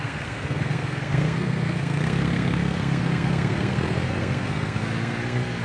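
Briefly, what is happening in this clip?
Outdoor roadside ambience: vehicles passing on the highway.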